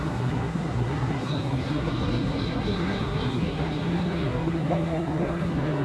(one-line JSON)
{"title": "Stephanienufer, Mannheim, Deutschland - Sonnige Abendstimmung am Rhein", "date": "2022-05-26 18:52:00", "description": "Wasser (Rhein), Wind, Sonne, gelöste Stimmung der Menschen, urbane Hintergründe (Zug, Auto, Glocken), Motorboot, Vögel.", "latitude": "49.47", "longitude": "8.46", "altitude": "89", "timezone": "Europe/Berlin"}